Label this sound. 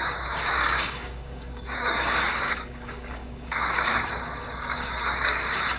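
concrete screed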